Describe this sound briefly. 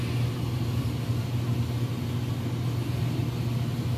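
Plastic packaging crinkling and items knocking in a cardboard box as hands move toothbrush packs, toothpaste and a bag of sweets about, in scattered short bursts, over a steady low machinery hum.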